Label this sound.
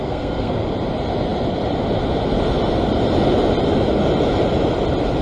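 surf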